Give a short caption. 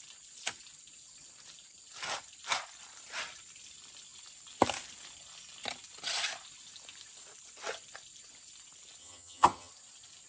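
Hand hoe working wet soil and mud.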